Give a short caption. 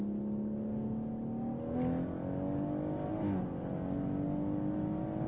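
BMW M140i's B58 3-litre turbocharged straight-six, tuned to about 500 hp with a new exhaust line, pulling hard under acceleration, heard from inside the cabin. Its pitch climbs steadily and drops sharply at each of several upshifts.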